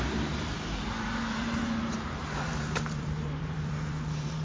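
Steady low engine-like hum over continuous outdoor noise, with a faint click about three seconds in.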